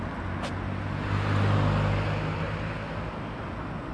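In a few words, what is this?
car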